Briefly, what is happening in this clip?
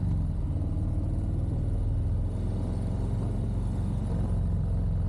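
Air-cooled Harley-Davidson V-twin engine running under way, its note rising and falling as the rider works the throttle through the turns.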